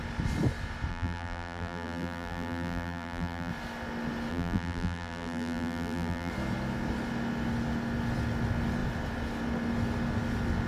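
Pressure washer running steadily, its high-pressure water jet blasting dirt off a concrete walkway.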